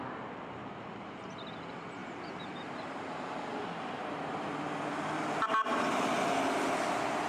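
Fire department ambulance on a city street: vehicle and traffic noise slowly growing louder, with a horn sounding.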